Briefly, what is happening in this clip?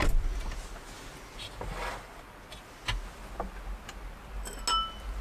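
Clinks and clatter of cookware and tableware being handled, in several bursts.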